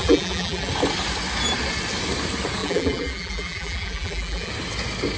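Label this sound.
SUV engine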